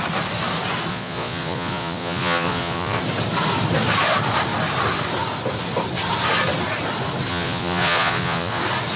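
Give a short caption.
Hungarian class 424 steam locomotive: a steady hiss of steam that grows louder.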